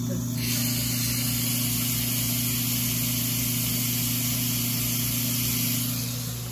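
A steady hiss comes in about half a second in and stops shortly before the end, over a constant low hum.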